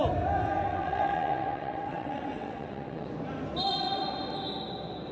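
Futsal match in a sports hall: shouting voices and ball thumps, with a long, steady, high-pitched whistle starting about three and a half seconds in.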